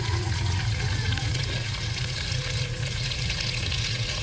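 Tap water running in a steady stream into a metal pot of saba bananas, filling it with water for boiling.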